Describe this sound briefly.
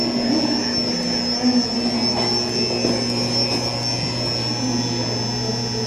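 Room tone: a steady low hum with a thin, high-pitched whine held above it, and faint scattered background sounds.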